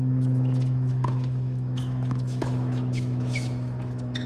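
Tennis ball struck by rackets and bouncing on a hard court during a doubles rally: sharp pops about a second apart, the loudest about two and a half seconds in, with a quick cluster near the end. A steady low hum runs underneath.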